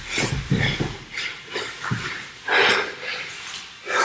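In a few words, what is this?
breathing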